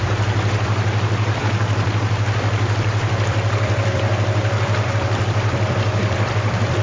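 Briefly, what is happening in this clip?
Steady rushing water, like a flowing stream, with a constant low hum beneath it and faint held tones that come and go.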